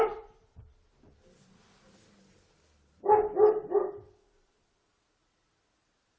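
A dog barking: one bark, then about three seconds later a quick run of three barks.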